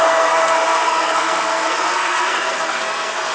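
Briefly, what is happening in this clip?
Turbine engine and twin rotors of a large RC scale model Boeing Vertol CH-46 tandem-rotor helicopter in flight, passing by.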